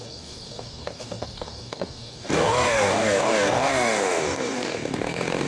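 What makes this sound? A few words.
chainsaw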